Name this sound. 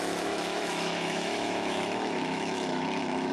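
race boat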